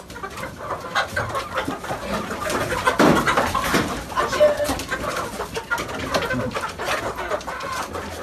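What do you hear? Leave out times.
A flock of chickens clucking, with a flurry of wing flapping as they are chased with a fishing net.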